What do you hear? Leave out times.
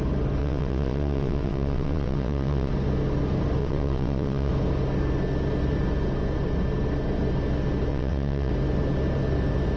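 Agusta AW119 helicopter's Pratt & Whitney PT6B-37A turboshaft and main rotor running steadily on the ground at flight rotor speed, heard from the cockpit with the doors open: a low, even drone with the rapid beat of the rotor blades.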